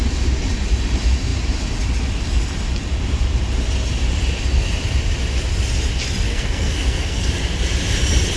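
Indiana & Ohio freight train, a diesel locomotive with covered hopper cars, on the move beside the track: a steady, heavy low rumble.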